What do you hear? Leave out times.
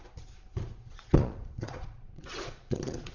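Cardboard trading-card boxes handled by hand: a 2016 National Treasures football box slid out of its cardboard shipping case and set on the table, with scraping and several dull knocks.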